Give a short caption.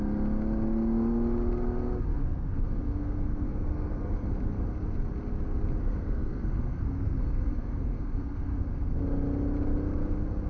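Porsche 911 flat-six engine heard from inside the cabin, accelerating hard with its pitch climbing and dropping at each upshift.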